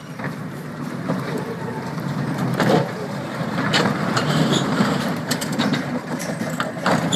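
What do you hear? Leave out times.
Vintage electric tram running past close by: steel wheels rumbling on the rails, with scattered clanks and clicks.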